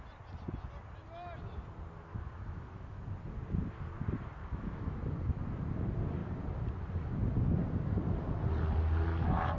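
Wind rumbling on the microphone outdoors, growing louder toward the end, with faint distant calls; a louder pitched call comes near the end.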